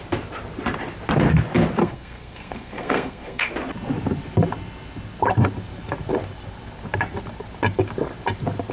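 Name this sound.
knocks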